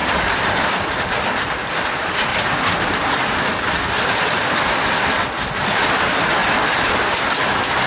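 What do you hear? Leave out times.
Heavy rain falling steadily on leaves and a corrugated metal roof: a dense, even hiss.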